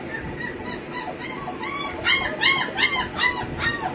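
German Shepherd puppy whining and whimpering: a rapid series of short, high-pitched, rising-and-falling cries. They are faint at first and grow louder about two seconds in, roughly three cries a second.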